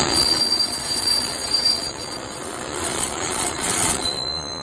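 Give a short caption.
JR West Kakogawa Line local electric train approaching the platform.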